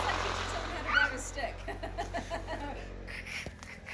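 Honda snow bike's engine running as a low, steady hum that stops about three and a half seconds in, with a voice rising over it about a second in and brief vocal sounds after.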